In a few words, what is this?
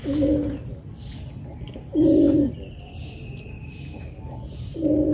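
dove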